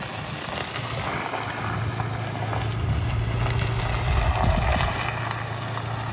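2021 Toyota Tacoma TRD Off Road pickup driving slowly past on a dirt track, its engine a steady low hum over the noise of tyres on dirt. It grows louder to a peak about five seconds in, then eases off a little.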